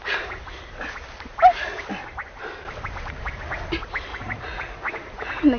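Short, broken vocal cries from a person, mixed with a few words of speech, with two louder cries, one near the middle and one near the end.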